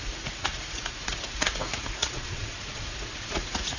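A steady hiss with a few scattered light clicks at irregular moments.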